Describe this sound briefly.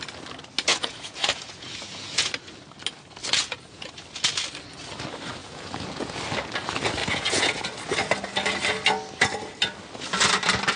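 Folding camping chairs and table being unfolded and set up, their metal frames giving many irregular clicks, clinks and knocks.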